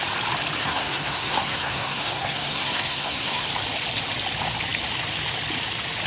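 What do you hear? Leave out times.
Small waterfall splashing and trickling over rocks, a steady rush of running water.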